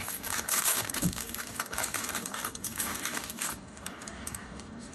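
Foil Pokémon booster-pack wrapper being torn open and crinkled by hand: a dense run of crackles, loudest about a second in, dying down after about four seconds.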